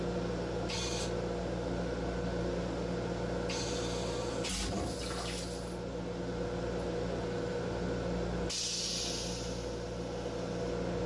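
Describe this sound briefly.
Stainless-steel toilet in an M7 railcar restroom going through its flush cycle.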